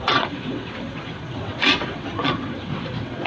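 A metal spatula clinking against a metal pan while chicken pieces in broth are stirred: four separate knocks, the loudest about two seconds in.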